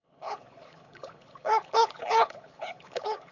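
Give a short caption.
Sheep bleating.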